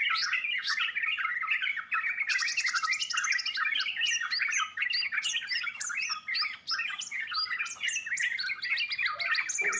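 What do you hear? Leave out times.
Yellow-vented bulbul (trucukan) chattering busily and without a break, a dense stream of bubbling notes with frequent quick rising notes above them.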